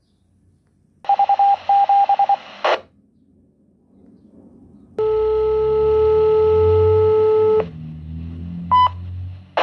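Baofeng BF-F8HP Pro handheld radio's speaker sounding dispatch alert tones picked up while scanning: a rapid pulsed beeping tone for about a second and a half that ends in a squelch-tail crackle, then, after a pause, a single steady tone held for about two and a half seconds. Two short squelch bursts follow near the end.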